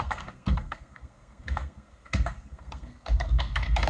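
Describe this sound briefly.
Computer keyboard typing: scattered single keystrokes.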